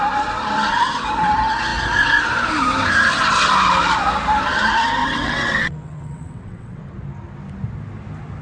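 Car tyres squealing as the car spins its wheels in tyre smoke: a loud, wavering screech that cuts off suddenly about five and a half seconds in, leaving only a faint background sound.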